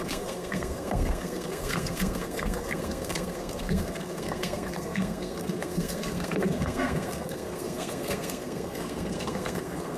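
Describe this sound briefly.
Pot of mung beans simmering gently: a faint, even bubbling with many small pops and ticks scattered throughout.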